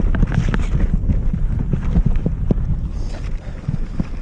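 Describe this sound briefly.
Wind buffeting the microphone of a mountain bike riding fast down a rough forest singletrack, with the bike's rattle and frequent short clicks and knocks from the tyres and frame going over roots and stones.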